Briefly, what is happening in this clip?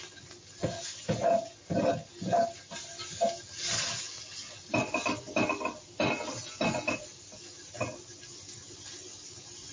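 Red onions sizzling as they fry in a pan, with a utensil scraping and knocking against the pan as they are stirred.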